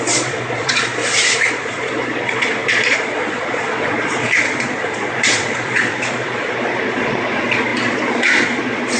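Gas stove burner being lit under a pot of water: a few short, sharp clicks over a low steady hum, the loudest click near the end.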